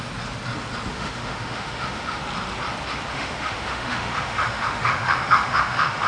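Model trains running on a layout track, with a rhythmic clicking about four times a second that grows louder in the second half as the trains pass close by.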